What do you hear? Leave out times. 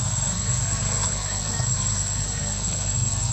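Steady outdoor ambience: a constant high-pitched insect drone over a low, steady hum. There are no monkey calls.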